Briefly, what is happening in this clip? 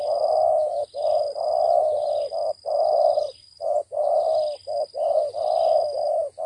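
Spotted doves cooing.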